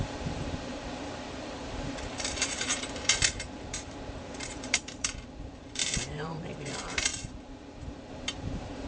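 Twine being drawn and wrapped around a paper-covered needle book while the book is handled on a cutting mat: scratchy rubbing and rustling in several bursts from about two seconds in, with a few sharp clicks.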